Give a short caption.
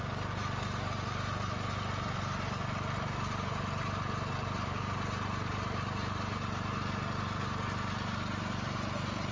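Small petrol engine running steadily, belt-driving a meat grinder that is mincing fish and feed pellets into eel feed.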